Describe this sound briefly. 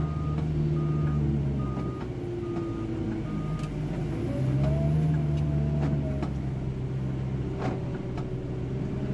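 John Deere 244K compact wheel loader's diesel engine running under varying load, its pitch dropping and rising as it works.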